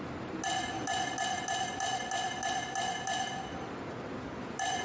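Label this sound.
bell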